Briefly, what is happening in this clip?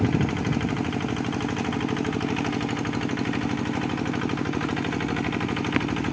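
Two-wheel hand tractor's single-cylinder diesel engine running steadily under load as it drags a tiller through flooded paddy mud. It grows gradually fainter over the stretch.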